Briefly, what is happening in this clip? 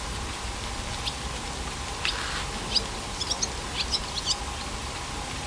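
Small birds chirping in short scattered calls now and then, over a faint steady low rumble and a thin steady hum.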